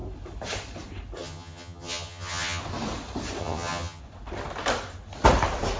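Household handling noise: scattered light knocks and rustles, then a sudden thud and scraping about five seconds in as a large folding foam play mat is pulled upright and handled.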